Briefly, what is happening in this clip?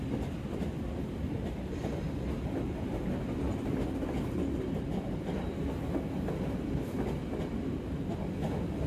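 Passenger train of stainless-steel coaches rolling past close by, a steady rumble with wheels clicking over the rail joints. There are a few brief, faint high wheel squeals.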